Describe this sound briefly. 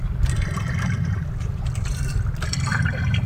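Sea water lapping and sloshing against the hull of a small outrigger boat, over a steady low rumble.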